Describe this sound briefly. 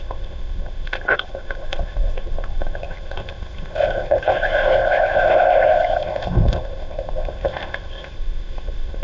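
Swimming-pool water heard from a microphone underwater: muffled, continuous gurgling and bubbling with scattered small clicks.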